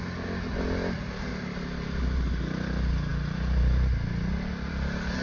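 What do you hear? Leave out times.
Dirt bike engine running on a dirt trail.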